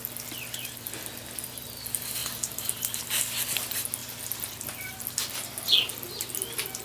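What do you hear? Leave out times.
A thin jet of water from a garden hose nozzle spraying and splashing into a large water tub, a steady watery patter with a low hum beneath it. About six short, high chirps come through at intervals.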